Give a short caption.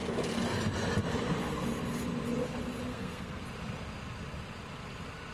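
Low-floor electric trams running past close by on their rails.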